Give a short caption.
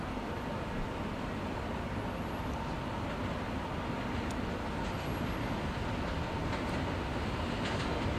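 A Budd R32 subway train running past on an elevated steel structure.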